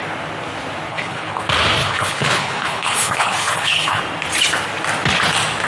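Table tennis rally: the ball clicks sharply off the paddles and the table in quick succession, starting about one and a half seconds in.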